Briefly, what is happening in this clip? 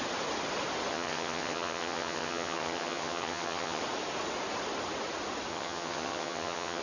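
Steady rushing noise, even throughout, with no tones or distinct events.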